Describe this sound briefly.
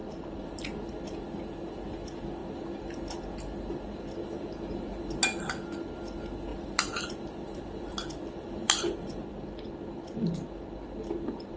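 Metal cutlery clinking and scraping against a plate in scattered sharp clicks.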